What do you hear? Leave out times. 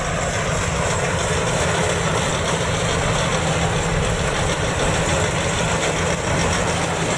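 Iseki tracked rice combine harvester running steadily as it cuts through the rice, its engine and threshing machinery making a continuous mechanical noise.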